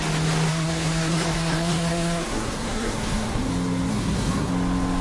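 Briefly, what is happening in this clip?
Yamaha 50 hp outboard motor running the boat at speed.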